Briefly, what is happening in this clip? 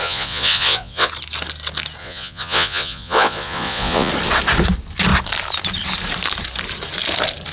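Plastic snack wrapper crinkling and tearing as it is handled and opened, mixed with crunching bites.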